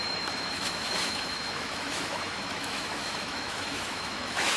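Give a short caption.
Running stream water with scattered splashes and clicks.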